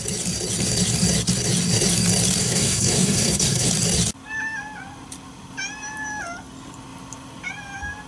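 A loud, even rushing noise for about four seconds that cuts off suddenly, then a cat meowing three times.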